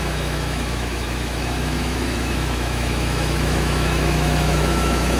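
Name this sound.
mower engine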